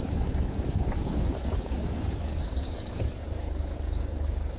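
Night insects calling in one steady, high, unbroken tone, over the low rumble of a car driving slowly.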